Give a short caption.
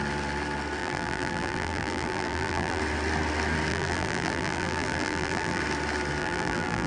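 A 49cc scooter engine running steadily while riding on a gravel road.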